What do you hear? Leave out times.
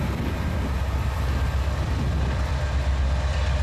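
Freight cars rolling past with a steady clatter of wheels on the rails.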